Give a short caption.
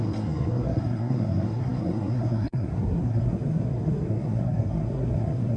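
Steady low rumble of a Boeing 777's engines and rushing air heard inside the passenger cabin, with a faint high whine above it.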